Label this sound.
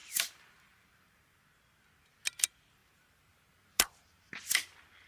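rifle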